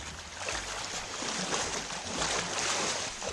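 Shallow stream water splashing and sloshing in irregular surges as a hand-held scoop net is set and worked in it, with a low rumble underneath.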